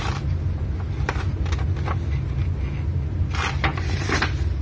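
Paper pages of a menu being handled and turned, giving several short rustles and crinkles over a steady low hum.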